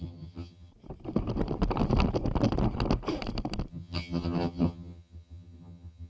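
Footsteps and brushing through dry heather and shrubs: a dense run of crackles and scrapes, loudest through the middle, dropping away about five seconds in.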